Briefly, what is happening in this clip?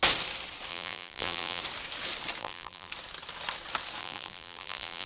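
Machete chopping into a banana plant's stalk to bring down a bunch of bananas.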